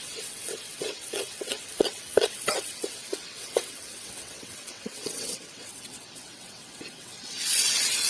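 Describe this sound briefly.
A metal spoon scraping and clinking against a metal pot as thick, nearly dry eel fry is stirred.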